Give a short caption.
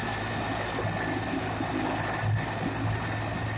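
Helicopter running on the ground with its turbine engines and main rotor turning: a steady high turbine whine over a constant low rotor drone and rushing noise. There are a couple of brief low thumps.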